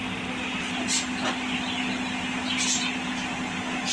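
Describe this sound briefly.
Gulab jamun dough balls deep-frying in hot oil in a kadhai: steady sizzling over a constant low hum.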